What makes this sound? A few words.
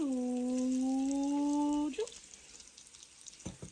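voice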